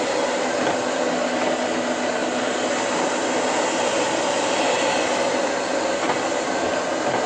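Robot vacuum running steadily, its motor and suction giving a constant hum, with a few light knocks as it bumps the legs of the stool it is trapped under.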